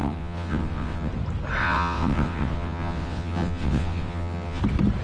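Wind rumbling on the microphone aboard a kayak, with a few light knocks and clicks and a brief higher hiss about two seconds in.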